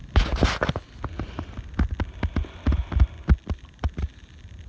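A short clattering rustle about half a second in, then a string of irregular soft knocks and dull thumps for a few seconds.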